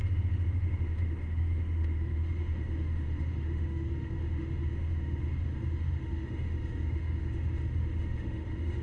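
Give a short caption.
Motorcycle engine running at low speed as the bike pulls away and rolls slowly.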